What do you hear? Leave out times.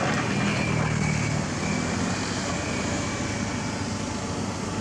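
Komatsu PC228 excavator's diesel engine running steadily.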